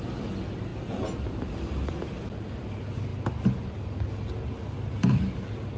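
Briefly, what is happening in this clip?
Thick sauce poured over a plated braised pork hock, over a steady low hum. Later come a few knocks as a rice paddle scoops cooked rice in an electric rice cooker's inner pot.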